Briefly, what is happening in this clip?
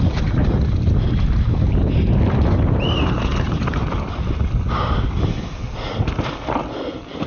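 Wind rushing over the camera microphone and tyres rumbling over a dirt trail on a downhill mountain bike at race speed, with the bike clattering over bumps.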